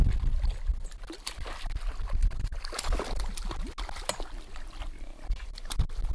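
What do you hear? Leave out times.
Wind buffeting the microphone, with a hooked trout splashing at the surface as it is netted beside an inflatable pontoon boat.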